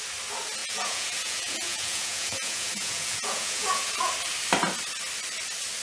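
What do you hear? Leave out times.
Chopped tomatoes hitting hot oil and sautéed onions in a nonstick kadai, sizzling steadily, with a few sharp knocks of the bowl and spatula against the pan.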